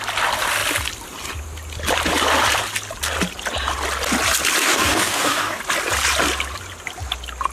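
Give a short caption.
River water splashing and sloshing in irregular bursts, stirred by hands in the shallows.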